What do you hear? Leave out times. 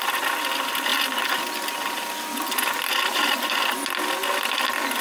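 A stick scraping and clicking against the sides of a small plastic cup as silicone sealant thinned with white gas is stirred, in irregular scratchy bursts.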